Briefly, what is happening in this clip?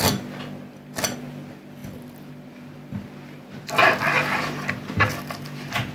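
A filleting knife cutting along the backbone of a sea bream: scattered quiet crunches and clicks, about a dozen, as the blade works over the bones.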